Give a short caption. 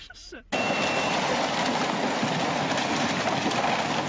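Strong wind rushing steadily, the sound of a small waterspout whirling spray off the water.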